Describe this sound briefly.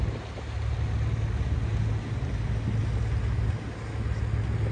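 A ferry's engines running with a steady low drone, with wind buffeting the microphone over it.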